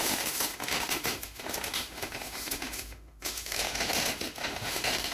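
Brown paper takeaway bag crinkling and crackling as hands handle its folded top, in dense irregular crackles with a brief pause about three seconds in.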